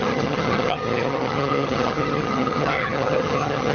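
Steady running noise inside a passenger train coach: a constant rumble with a few unchanging hum tones running underneath men talking.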